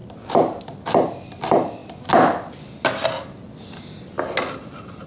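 Chef's knife slicing a red onion into half moons on a wooden butcher-block cutting board: about six knife strokes, roughly two a second. They are followed by a quieter pause and a couple of lighter taps near the end.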